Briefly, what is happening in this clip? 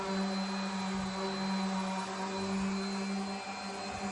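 Small electric random orbital sander running loud and steady with a 100-grit disc, scuff-sanding laminate cabinet doors: an even motor hum with a steady hiss of sandpaper on the surface.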